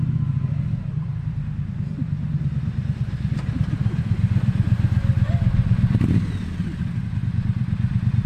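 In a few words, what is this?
motorcycle engine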